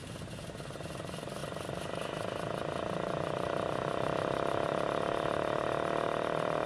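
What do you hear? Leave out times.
Restored 1926 Federal type 2 siren running on a 12-volt battery.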